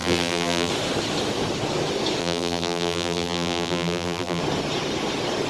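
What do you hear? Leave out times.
Steady wind noise on the microphone over a low, steady hum from a cruise ship's ventilation fans.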